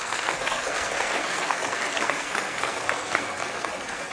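Stadium crowd at a football match applauding and clapping. It swells at the start, holds steady, and eases off near the end.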